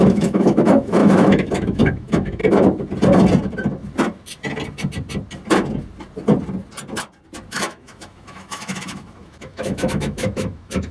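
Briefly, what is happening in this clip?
Metal workshop sounds: irregular knocks and clinks of steel parts being handled.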